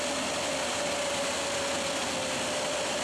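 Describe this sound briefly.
Oscillating fan orchard sprayer rig running while spraying: a loud, steady rushing noise with a constant whine that sags slightly in pitch.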